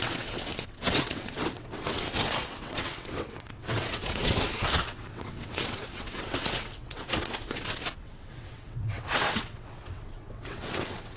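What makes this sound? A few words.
tissue paper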